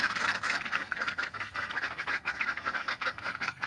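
A flock of domestic ducks quacking in a rapid, continuous chatter, many birds calling at once.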